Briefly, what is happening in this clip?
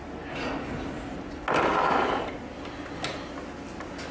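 Handling noises from a small plastic wiring connector and hand tools on a workbench.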